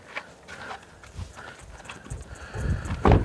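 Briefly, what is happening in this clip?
Fishing gear being handled and sorted.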